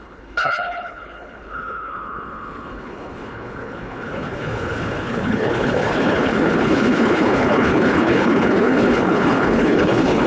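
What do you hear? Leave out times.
Freight train horn.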